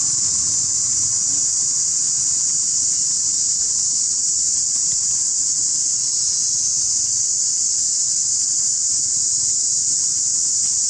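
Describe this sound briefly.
A steady, loud, high-pitched insect chorus that drones on without a break.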